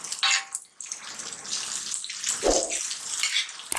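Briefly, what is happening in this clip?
Steel spatula scraping and stirring chopped onions frying in oil on a tawa, over a steady sizzle.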